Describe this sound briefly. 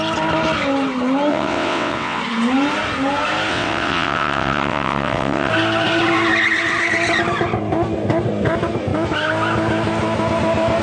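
BMW E30 spinning: engine held high in the revs, its pitch sagging and climbing several times as the throttle is worked, over the steady squeal of the rear tyres spinning on tarmac.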